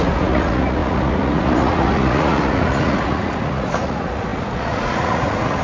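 Steady outdoor background noise, an even rushing hum with faint voices under it, and one short click about three and a half seconds in.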